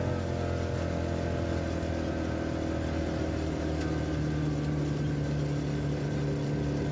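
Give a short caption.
Steady motor hum made of several pitched tones, drifting slowly up and down in pitch without sharp revs.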